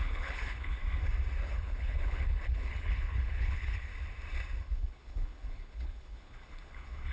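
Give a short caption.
Wind buffeting a helmet camera's microphone as a snowboard rides down a groomed slope.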